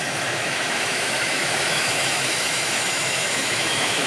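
Steady hiss of steam venting from Rhaetian Railway steam locomotive 108 as it stands on the turntable.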